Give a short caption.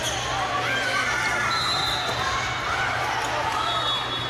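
Busy volleyball gym: a babble of players' and spectators' voices with occasional shouts, volleyballs being struck and bouncing on the court floor, over a steady low hum, all echoing in the large hall.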